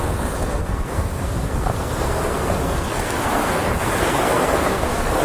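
Ocean surf washing and breaking in the shallows, with wind buffeting the microphone as a low rumble underneath; a steady, fairly loud rushing noise throughout.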